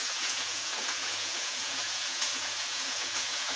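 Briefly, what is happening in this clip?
Butterflied prawns sizzling steadily in a frying pan with garlic and peri-peri sauce.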